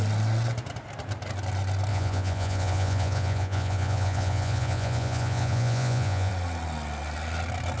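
Limited Super Stock pulling tractor's turbocharged diesel engine running loud and steady. Its note rises slightly about five and a half seconds in, then drops back and eases off a second later.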